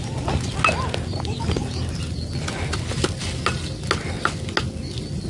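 Knife chopping raw beef on a wooden cutting board: sharp, irregular knocks, a few of them close together in the second half.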